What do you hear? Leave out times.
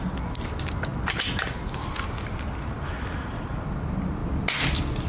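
Suppressed Savage .22 rifle with an AAC Aviator suppressor firing a subsonic round.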